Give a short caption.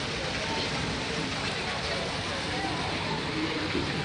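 Water pouring and splashing steadily into a water-play exhibit's trough, under the chatter of people nearby.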